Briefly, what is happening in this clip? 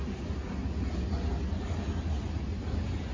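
A train's railroad cars rolling along the track.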